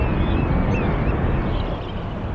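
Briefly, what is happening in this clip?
Four-turbofan jet engines of a Boeing C-17 Globemaster III running with a steady low rumble as the aircraft rolls on the runway.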